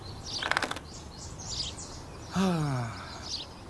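Garden ambience of birds chirping, with a brief burst of rapid clicks under a second in. About two and a half seconds in, a man gives a low sigh that falls in pitch.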